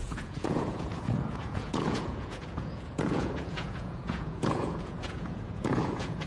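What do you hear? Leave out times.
Tennis rally.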